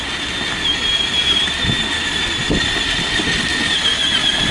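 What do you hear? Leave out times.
Electric drive motors of a child's battery-powered ride-on toy car whining steadily as it drives, the high whine wavering slightly in pitch.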